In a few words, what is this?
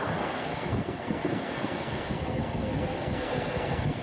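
train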